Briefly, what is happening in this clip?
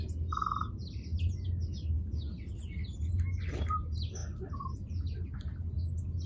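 Small birds chirping, with many short high calls throughout.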